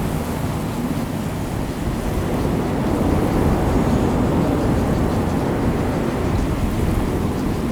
大鳥村, Dawu Township - the waves
In the lounge area, Sound of the waves, The weather is very hot
Zoom H2n MS +XY
Taitung County, Taiwan